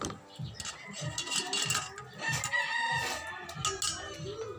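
A rooster crowing, with a couple of sharp clicks about four seconds in.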